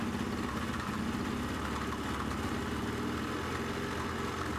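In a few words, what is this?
motorcycle engine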